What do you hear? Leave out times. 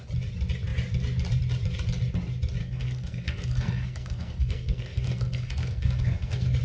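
Eggs and sugar being beaten in a mixing bowl.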